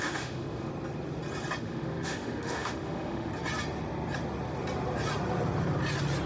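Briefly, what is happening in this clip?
Hand tools scraping and sweeping a paved sidewalk in quick repeated strokes, with road traffic running by.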